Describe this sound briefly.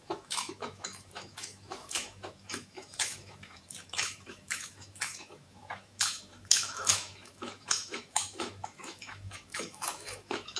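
Close-miked chewing of mutton biryani.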